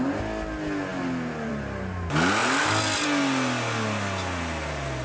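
Car engine revved in Park, heard at the exhaust: the revs fall away, then about two seconds in it is blipped sharply again, the loudest moment, and the pitch sinks slowly as the revs drop back.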